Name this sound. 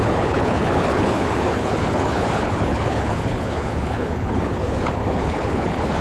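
wind and waves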